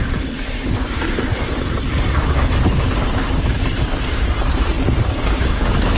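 Wind buffeting the microphone over tyre noise and rattle from an Ibis Ripmo full-suspension mountain bike rolling down a rough dirt trail, with scattered small knocks from the bumps.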